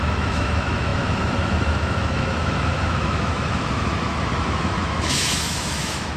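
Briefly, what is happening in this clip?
Two BNSF diesel locomotives, a GE Dash 9-44CW leading, approach and pull past hauling a double-stack intermodal train: a steady low engine rumble that grows louder as they near.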